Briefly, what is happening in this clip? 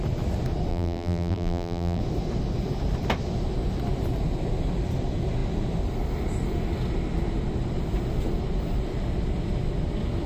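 Interior of an MTR K-train, a Hyundai Rotem electric multiple unit, running through a tunnel: a steady heavy rumble of wheels on rail, broken by a few sharp clicks.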